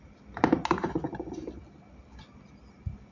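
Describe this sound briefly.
White PVC pipe pieces and a marker pen being handled.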